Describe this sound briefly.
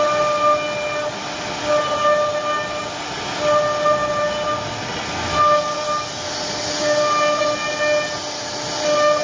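CNC router spindle whining at a steady pitch while its bit carves a relief pattern into a wooden board, the whine briefly dropping out again and again, with the rasp of cutting swelling and easing in short surges.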